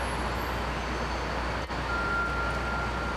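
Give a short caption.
Steady city street traffic noise, a continuous rush.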